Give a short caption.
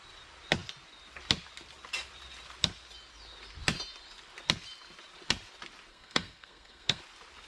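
Machete chopping a dry wooden pole.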